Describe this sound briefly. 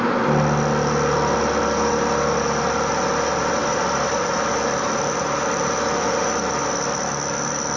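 Vertical milling machine running.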